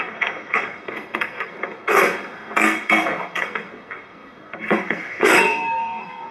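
Stainless-steel parts of a filling machine clinking and knocking as it is taken apart by hand. Near the end comes a louder metallic clang that rings on for about a second.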